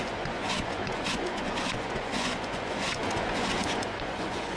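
Cheese being grated by hand on a metal box grater: a series of scraping strokes, a little under two a second.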